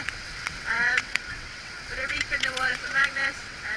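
A woman's voice in short, high-pitched utterances, with a steady hiss of wind and sea spray behind it.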